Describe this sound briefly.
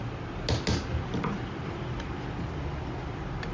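Hard plastic parts of a Canon 337 toner cartridge clicking and knocking as the drum unit is fitted back into place.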